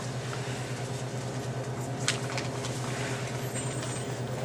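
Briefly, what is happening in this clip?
Room tone of a seated audience waiting in a hall.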